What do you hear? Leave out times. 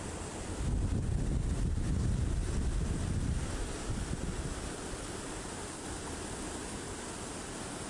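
River water rushing over shallow rapids: a steady, even rush.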